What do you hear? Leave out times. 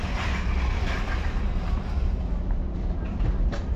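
Shopping cart wheels rolling and rattling over a concrete floor in a steady low rumble.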